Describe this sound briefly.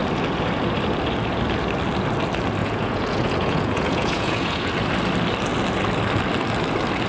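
Pieces of stuffed tofu and bitter gourd sizzling as they shallow-fry in a little oil in a nonstick frying pan.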